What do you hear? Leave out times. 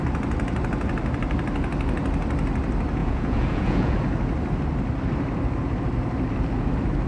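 A small harbour boat's engine running steadily close by with a rapid, even chugging, over the wash of water.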